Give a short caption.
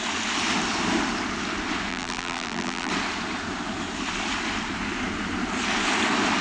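Small waves breaking and washing up a sandy beach.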